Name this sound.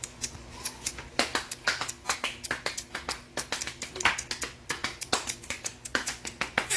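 clicking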